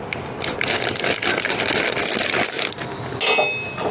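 A plastic hardware bag crinkling and metal hardware clicking and clinking as long zinc-plated carriage bolts and nuts are handled, with a short metallic ring about three and a half seconds in.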